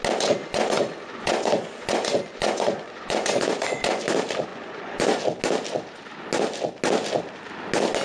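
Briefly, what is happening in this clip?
Gunfire from a two-man team running a break-contact drill.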